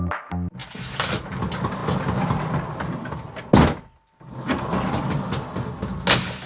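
Sliding door rolling along its track twice, each run ending in a sharp bang as the door strikes the wall at the end of its travel; the loudest bang comes about three and a half seconds in. This is the noisy 'ガンッ' hit of an uncushioned sliding door.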